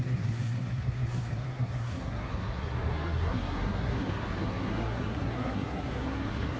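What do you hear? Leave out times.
Truck engine sound running steadily from a toy RC cement mixer truck.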